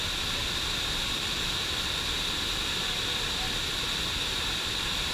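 Steady, unbroken rush of a waterfall and the whitewater rapids below it.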